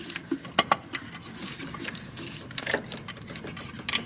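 Irregular light metallic clicks and taps of an alternator mounting bolt being handled and threaded in by hand against the alternator bracket.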